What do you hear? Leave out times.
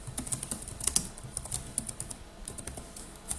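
Typing on a computer keyboard: a quick, irregular run of keystrokes.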